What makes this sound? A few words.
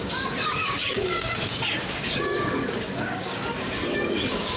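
pigeon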